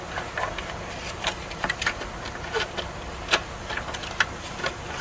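Plastic headlight parts being handled: about a dozen light, sharp clicks and taps at irregular intervals.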